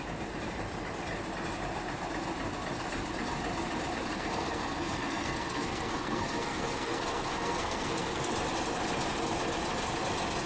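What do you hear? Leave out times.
The diesel engine of a 1975 Jelcz 021 articulated city bus running steadily while the bus stands still.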